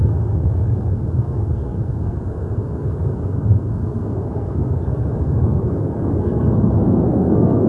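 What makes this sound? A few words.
jet airliner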